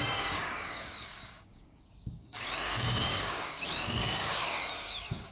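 Electric drill with a small bit boring pilot holes into a plastic beehive box. Its motor whine rises and falls with the trigger. It stops for about a second about one and a half seconds in, runs again for about three seconds, and starts up once more near the end.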